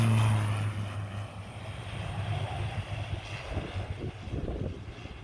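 Small turboprop airplane's propeller engine at takeoff power, passing loud at first, then fading steadily as the plane climbs away.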